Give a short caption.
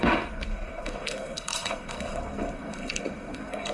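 Metal spoon and fork tapping and scraping against plastic food containers while eating: irregular light clicks and ticks.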